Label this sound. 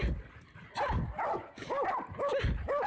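dog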